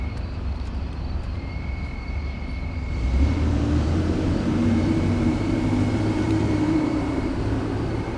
neoscenes: guys late at night
NY, USA, 8 August 2008